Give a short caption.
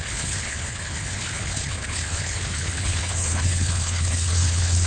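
Water spraying from a garden hose nozzle onto an air-conditioner condenser unit, a steady hiss of spray spattering on the casing and coil fins.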